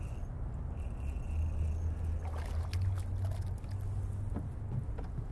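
Water splashing in short irregular bursts as a hooked trout thrashes at the surface below a spring-loaded hook setter, over a low steady rumble.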